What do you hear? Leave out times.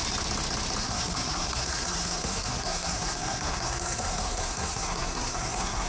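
Three-cylinder, 3-litre turbocharged diesel engine of a Deutz-Fahr Agrolux 70 tractor running steadily with a diesel clatter.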